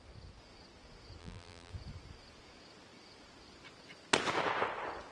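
A single shotgun blast about four seconds in, with its report echoing and dying away over about a second. Insects chirp faintly and steadily throughout.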